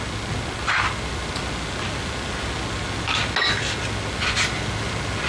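A handful of short, light clinks and taps of metal utensils and cookware on the counter, the loudest about three and a half seconds in, over a low steady hum.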